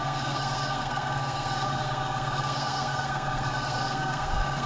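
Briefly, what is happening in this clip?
Cue repair lathe running steadily with a motor hum.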